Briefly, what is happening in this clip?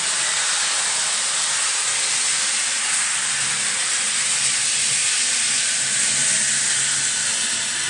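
Model train running on the layout track: a steady whirring hiss with a few faint clicks.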